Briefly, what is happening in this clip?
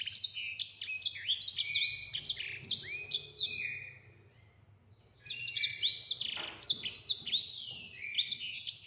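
A caged sanger singing in long, fast rolling runs of high twittering, trilling notes.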